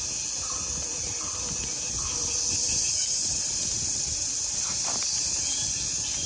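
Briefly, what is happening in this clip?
Forest insect chorus.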